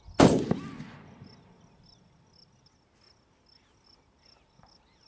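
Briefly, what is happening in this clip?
Three well-spaced shots from Remington XR-100 rifles in .22-250, each a sharp crack with a short rolling echo.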